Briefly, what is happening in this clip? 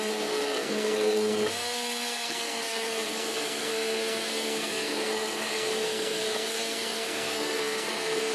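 Hand-held immersion (stick) blender running steadily in a pot, puréeing a potato and lettuce soup.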